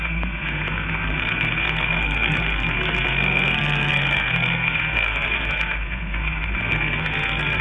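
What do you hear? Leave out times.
Sportsman dirt-track race car's engine running hard under racing load, heard from inside the cockpit. The engine note shifts up and down and dips briefly a few times, with a steady high whine over it.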